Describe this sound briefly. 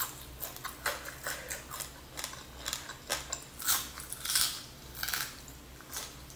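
Close-miked mukbang chewing of rice, fried milkfish and raw greens eaten by hand: wet chewing with sharp crunchy bites now and then, over a steady low hum.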